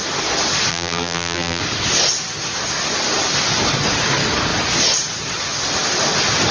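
Keenpro EM08S1 eight-cavity PET stretch blow molding machine running, with a short, loud hiss of compressed air vented about every three seconds, once per blow cycle, over a steady machine noise.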